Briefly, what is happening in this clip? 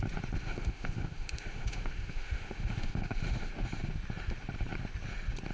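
Mountain bike riding over a rough dirt and gravel trail: tyres crunching and the bike rattling and knocking irregularly over the bumps.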